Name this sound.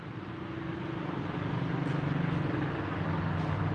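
vehicle engine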